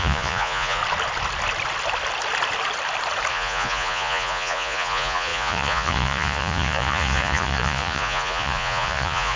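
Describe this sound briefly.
Shallow floodwater rushing and churning steadily.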